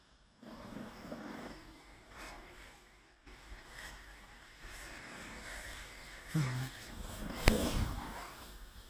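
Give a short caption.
Scale RC crawler truck driving through deep snow: its small electric motor and drivetrain working in spells while the tyres churn the snow.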